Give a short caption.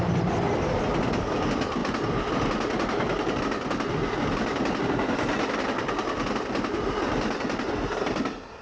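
Train passing close by, its wheels clattering over the rails.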